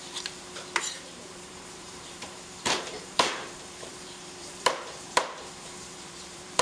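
Chinese cleaver chopping raw chicken on a thick round wooden chopping block. About half a dozen heavy, sharp chops a second or two apart, several in pairs about half a second apart.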